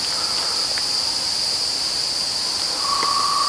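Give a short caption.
Steady high-pitched insect chorus.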